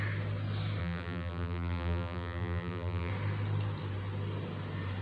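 A steady low hum under faint background noise, with no clear handling sounds.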